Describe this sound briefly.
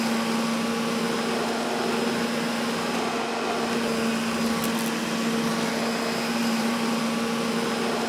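Vacuum cleaner motor running steadily: a constant rush of air over a steady low hum, with no change in speed.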